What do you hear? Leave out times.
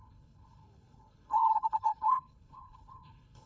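Zebra dove (perkutut) cooing.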